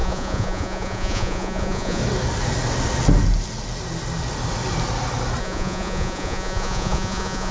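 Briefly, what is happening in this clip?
Meat sizzling on a tabletop Korean barbecue grill over a steady low hum and hiss.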